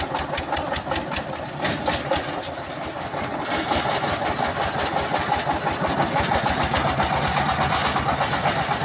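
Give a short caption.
Mini tractor's engine running with a rapid, even knocking beat, its loudness dipping and rising as the tractor works over the sand piles towing a trailer.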